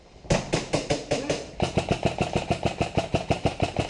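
Airsoft rifle firing on full auto, a rapid even rattle of about nine shots a second. It starts about half a second in and breaks off briefly just before two seconds.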